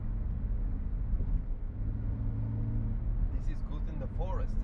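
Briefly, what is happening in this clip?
Renault Clio 1.6 8V four-cylinder petrol engine heard from inside the cabin while driving.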